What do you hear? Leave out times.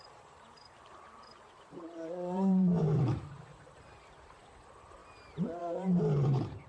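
A lion roaring.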